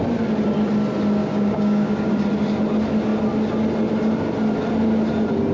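Twin Mercury Verado 250 hp V8 outboard engines running steadily under way, a constant drone mixed with the rush of wind and water past the hull.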